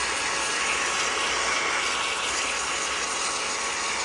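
Cordless handheld electric air duster, a high-speed blower, running steadily on its low setting: a steady hiss of air rushing from its nozzle as it blows dust out of a keyboard.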